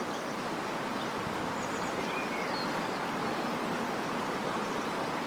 Griffith Park, Dublin, Co. Dublin, Ireland - Wind and birds in the willows at River Tolka
Bealtaine workshops with older people exploring the soundscape and landscape of the River Tolka as it flows through Griffith Park in Drumcondra, Dublin. Recordings were made through a series of walks along the river. The group reflected on these sounds through drawing and painting workshops in Drumcondra library beside the park